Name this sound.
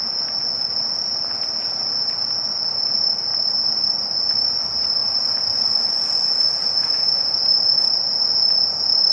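crickets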